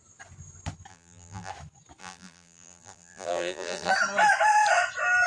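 Rooster crowing, one long broken crow about two and a half seconds long in the second half, preceded by a few short knocks.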